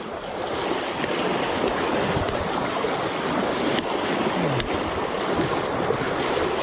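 Swollen, fast-flowing creek floodwater rushing past a wader's legs and trekking pole: a steady, even wash with a few faint clicks.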